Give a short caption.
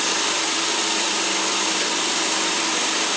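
Electric power drill running steadily as it drives a carbide end mill through a toolpost drill, milling 316 stainless steel: a constant motor whine over cutting noise.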